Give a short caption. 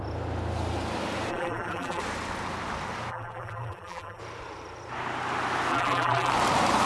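A 2020 Mercedes-Benz GLS 580 SUV with a twin-turbo V8 drives past on a mountain road. Its engine and tyre noise swells as it approaches and fades as it moves away, several times over. The passes are short takes joined by abrupt cuts.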